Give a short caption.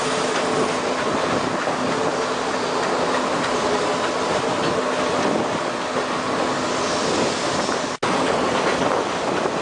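Steam excursion train rolling along the track, a steady clatter and rumble of wheels and cars heard from an open car.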